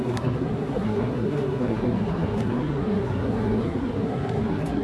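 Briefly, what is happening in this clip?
Steady jet airliner cabin noise in flight.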